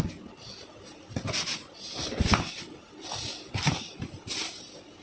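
Bare hands kneading and patting sticky ground-shrimp paste with added flour: faint, irregular soft pats and rubs, about five of them, the loudest near the middle.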